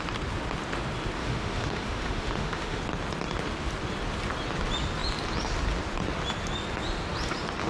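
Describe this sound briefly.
Steady rain, with many sharp taps of raindrops landing close by over an even hiss. Short high chirps that rise in pitch come in a few clusters.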